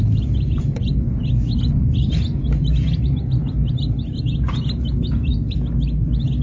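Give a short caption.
A flock of baby chicken chicks peeping continuously, many short high chirps overlapping, over a steady low rumble.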